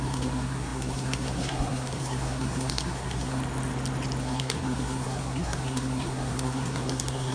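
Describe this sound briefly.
Pomeranian puppy nibbling and licking a green salad leaf: faint, irregular small wet clicks over a steady low hum.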